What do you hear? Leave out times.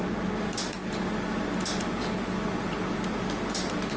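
Laser welding machine humming steadily from its fan.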